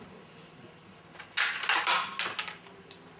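Metallic clicking and clatter of a smallbore running-target rifle being handled after a shot: the action is worked to clear and reload, a quick cluster of sharp clicks about one and a half seconds in, then a few single clicks near the end.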